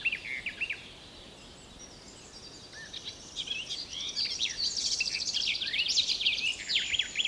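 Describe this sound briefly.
Small songbirds singing and chirping: rapid high trills and down-sweeping notes in two busy bouts.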